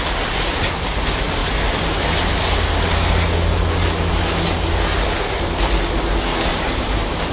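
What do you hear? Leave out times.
Pistol-grip garden hose nozzle spraying a steady shower of water onto loose composted soil, watering in freshly applied liquid fertiliser.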